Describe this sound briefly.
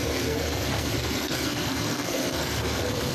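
Coconut-milk jackfruit stew (ginataang langka) simmering in a metal pan, a steady bubbling hiss.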